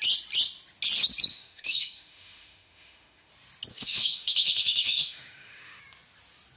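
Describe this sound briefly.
A flock of Fischer's and lutino lovebirds chattering with shrill, rapid chirps and squawks.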